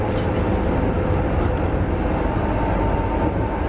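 Inside a moving passenger train carriage: a steady low rumble of the running train, with a faint steady whine coming in past the middle.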